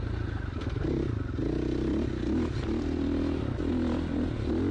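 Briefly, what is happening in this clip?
Husqvarna FX 450 dirt bike's single-cylinder four-stroke engine revving up and down over and over as it is ridden along a dirt trail.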